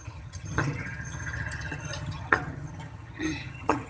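Kitchen knife chopping vegetables on a wooden cutting board: a series of sharp, irregular knocks as the blade hits the board.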